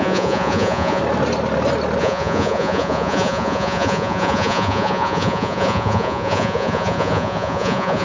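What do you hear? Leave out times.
Solis Yanmar 5015 tractor's diesel engine running steadily under load as it pulls a rotary tiller, the tiller's blades churning through grassy soil with a constant patter of small knocks and rattles.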